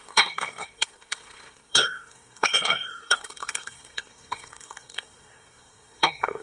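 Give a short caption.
A spoon clinking against a glazed ceramic bowl while stirring a thick honey sauce.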